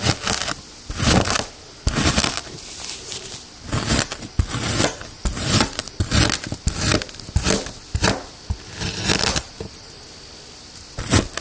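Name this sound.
kinetic sand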